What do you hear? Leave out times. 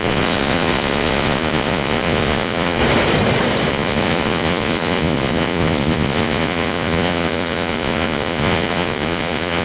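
Construction-site machinery running.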